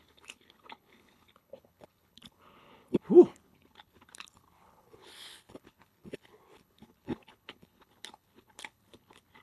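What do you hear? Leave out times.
Close-miked chewing of a curry burrito in a tortilla wrap: irregular wet mouth clicks and smacks.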